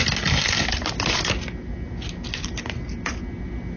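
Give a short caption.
Clear plastic packaging bag crinkling and rustling as it is handled and pulled away.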